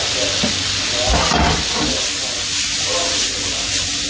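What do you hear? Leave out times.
Vegetables sizzling in a hot frying pan on a gas burner while being stir-fried and tossed, with a few loud clatters.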